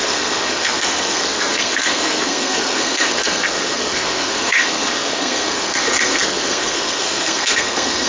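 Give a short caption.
Small, irregular clicks and taps of a Canon compact camera being handled and fitted onto a tripod head.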